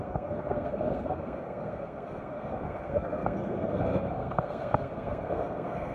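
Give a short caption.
Choppy sea waves washing and splashing against shoreline rocks: a steady rushing wash of water, with a few faint ticks here and there.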